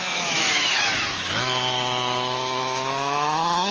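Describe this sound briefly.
Himoto 1:5-scale RC monster truck's two-stroke petrol engine revving hard as the truck drives.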